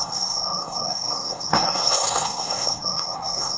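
Crickets chirping in a steady high trill broken by short gaps about twice a second. A sharp click about one and a half seconds in, followed by a brief rustle.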